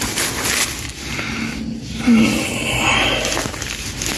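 Shuffling and handling noise from a person moving about while lying under a car, with a few light clicks. A short grunt comes about two seconds in.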